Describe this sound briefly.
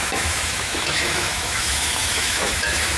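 Julienned bamboo shoots sizzling in a wok as a metal spatula stirs them through fried spice paste, with a few clicks and scrapes of the spatula against the pan.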